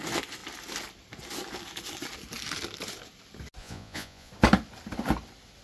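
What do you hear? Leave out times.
Paper wrapping being crumpled and rustled by hand.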